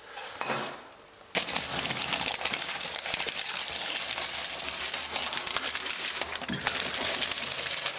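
Newspaper, plastic sheeting and masking tape being pulled off and crumpled by hand: a dense crackling rustle that starts about one and a half seconds in.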